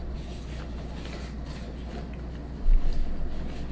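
Crinkly food wrapper rustling and crackling as it is handled, in several short bursts, with a dull low bump about three seconds in.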